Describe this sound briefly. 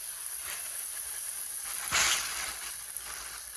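Pancake batter ladled into a pan of hot oil: after a few light clicks.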